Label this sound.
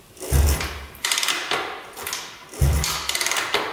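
motorcycle kick-starter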